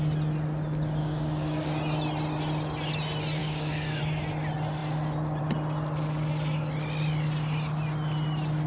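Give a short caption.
Ship engines droning on the water.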